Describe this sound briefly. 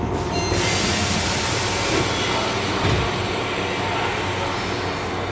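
Fukuoka City Subway 1000N series train running, heard from inside the car: a steady low rumble with a faint hum.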